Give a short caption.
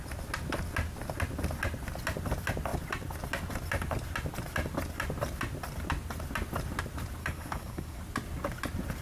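Cat pawing and clawing at a box with a plastic lid.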